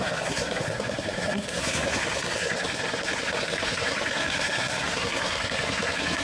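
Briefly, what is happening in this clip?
Small fishing boat's engine running steadily with a fast, even chugging.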